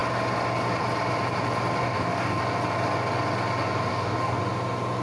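Precision Matthews PM-949TV milling machine running steadily with a constant low hum, milling flats on a lathe spider body.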